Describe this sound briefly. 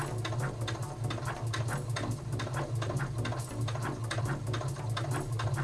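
Uten 2685A computerised sewing machine stitching a seam: a steady motor hum with a rapid, even ticking of the needle, running without a stop.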